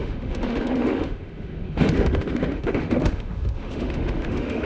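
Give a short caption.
Enduro mountain bike (Propain Tyee) ridden fast down a dry, dusty dirt trail: steady rumble of tyres over dirt, roots and stones, broken by frequent sharp clacks and rattles from the bike's chain and frame over the bumps.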